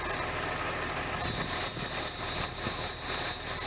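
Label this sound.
insects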